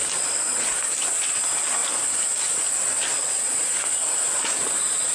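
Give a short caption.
Steady high-pitched drone of forest insects, with footsteps on the leaf litter of a forest trail: scattered crunches and twig snaps. A few short high notes sound now and then over the drone.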